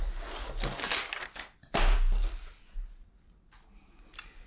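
Rustling, crumpling handling noise close to the microphone, with a sudden bump about one and a half seconds in.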